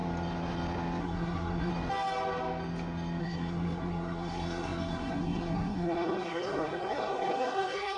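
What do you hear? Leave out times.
Diesel freight locomotive's horn blowing long blasts as it approaches a grade crossing.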